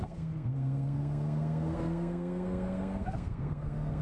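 Turbocharged 1.8-litre Mazda BP four-cylinder (Flying Miata turbo kit) of an Exomotive Exocet heard from its open cockpit on the road. The engine note dips briefly just after the start, climbs slowly, then drops sharply about three seconds in and holds steady.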